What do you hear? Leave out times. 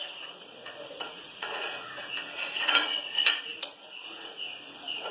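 A metal slotted spoon scraping and clinking against a steel kadai and a ceramic plate as fried pakodas are scooped out of the oil and pushed onto the plate.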